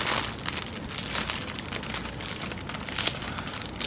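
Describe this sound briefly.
Plastic packaging crinkling and rustling in irregular bursts as a toy figure is unwrapped by hand.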